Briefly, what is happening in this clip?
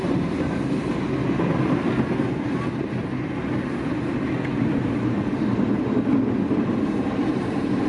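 Class 08 diesel shunter's English Electric six-cylinder diesel engine running steadily as the locomotive moves slowly along the track.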